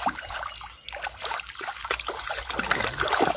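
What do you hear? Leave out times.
Shallow, muddy pond water splashing and trickling in short, irregular bursts as hands grope through it for fish.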